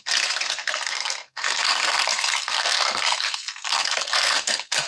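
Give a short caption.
Clear plastic bags of small plastic building pieces being crinkled and handled, with many small clicks as the loose pieces shift inside.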